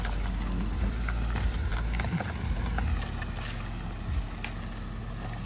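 Ford F-150 pickup truck driving slowly at a crawl, its engine a steady low rumble, with scattered light clicks over it.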